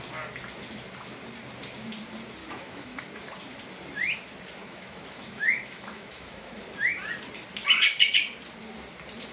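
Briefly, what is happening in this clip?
Javan mynas (jalak kebo) calling: a few short rising whistles.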